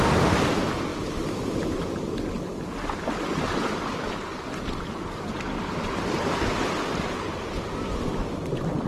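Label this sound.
ocean waves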